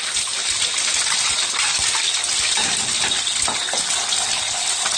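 Eggs frying in hot oil in a wok, a loud steady sizzle, with a metal wok spatula scraping and clinking against the wok as it pushes the eggs around.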